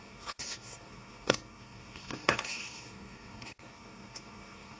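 Handling noise: a few sharp clicks and light knocks, the loudest two about a second apart, over a steady low hiss.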